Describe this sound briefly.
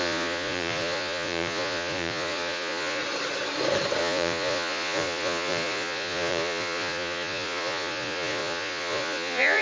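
Electric hand mixer running steadily, its beaters whipping cream cheese in a stainless steel bowl.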